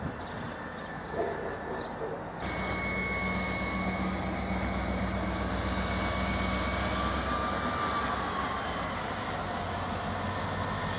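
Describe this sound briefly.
Renfe class 333 diesel locomotive drawing a train of empty open freight wagons at slow speed, its diesel engine droning and growing louder as it approaches.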